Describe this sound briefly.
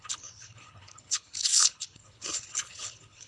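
Close-miked eating sounds of wet, water-soaked rice (panta bhat) and fried vegetables: many small sharp clicks and crunches.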